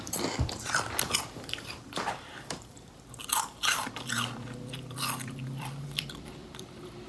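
A crunchy snack like potato chips being chewed with the mouth close to the microphone, in irregular crunches. A faint low hum comes in about halfway through.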